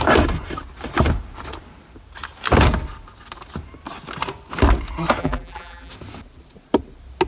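Hard plastic knocking and scraping as a 2000 Subaru Outback's air-conditioning box is pulled and wiggled out from behind the dashboard, with several dull thunks, the loudest about two and a half and four and a half seconds in.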